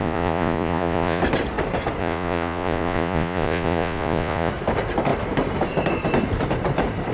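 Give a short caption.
Steam locomotive No. 475's whistle sounding four loud blasts (long, long, short, long).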